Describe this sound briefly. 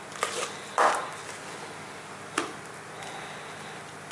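A few short knocks and scrapes as thick batter is worked out of a steel mixer bowl into a silicone bundt mould.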